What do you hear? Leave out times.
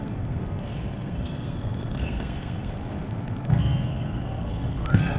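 Volleyball being played on a wooden indoor court.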